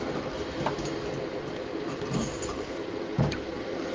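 Small metal parts of a homemade bearing press (a long screw, washers and a nut) clinking lightly as they are pulled from a motor's stator and set down on a bench, about three light knocks over a low steady hum.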